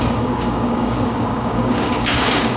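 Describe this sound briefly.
Pantry door being opened and items handled on its wire shelves.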